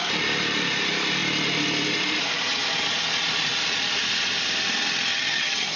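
Ryobi cordless reciprocating saw cutting through a 4-inch stainless steel exhaust pipe, its blade sawing the metal with a steady, loud rasp.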